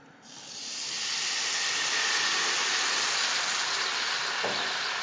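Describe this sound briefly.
Water poured onto sugar in a hot nonstick frying pan sizzles.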